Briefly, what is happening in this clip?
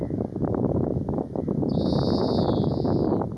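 Wind buffeting the microphone in gusts, with a bird calling now and then over it.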